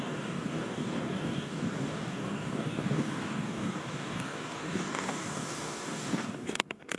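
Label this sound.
truck engine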